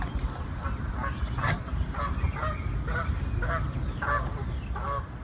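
Geese honking over and over, about two calls a second.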